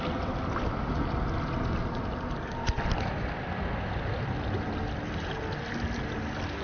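Wind buffeting the microphone over small waves lapping against shoreline rocks, a steady noisy wash, with two sharp clicks about two and a half seconds in.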